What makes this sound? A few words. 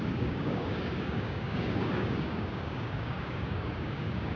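jet airliner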